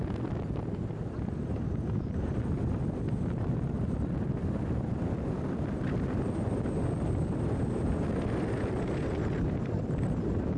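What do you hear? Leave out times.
A fast boat running at speed: steady engine noise and rushing water, with wind buffeting the microphone.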